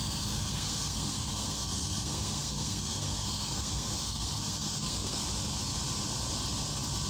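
Steady outdoor background of insects droning continuously, with a low rumble underneath.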